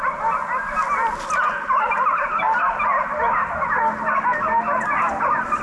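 A pack of deer hounds running and baying together, many voices overlapping in an unbroken chorus.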